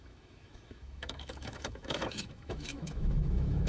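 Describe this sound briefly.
Keys jangling and clicking on a key ring as the car key is turned in the ignition.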